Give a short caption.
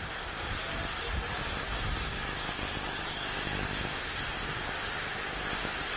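Steam tank locomotive no. 5374 letting off steam.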